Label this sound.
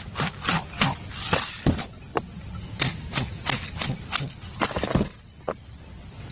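clicks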